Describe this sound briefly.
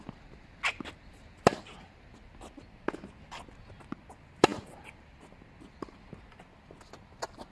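Tennis racket striking the ball in a baseline rally.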